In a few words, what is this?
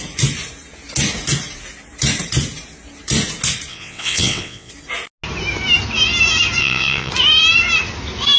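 hand smack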